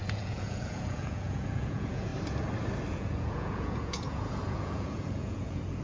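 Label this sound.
engine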